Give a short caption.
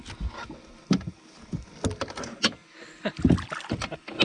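Northern pike splashing in a landing net held against the side of a boat.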